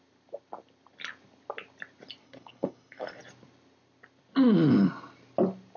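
A man gulping from a glass bottle: a run of small, wet swallowing clicks. About four seconds in comes a loud voiced breath out that falls in pitch, and two sharp clicks follow near the end.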